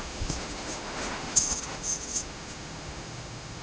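A few faint, light clicks and rustles in the first half, the sharpest about one and a half and two and a half seconds in, then quiet room tone.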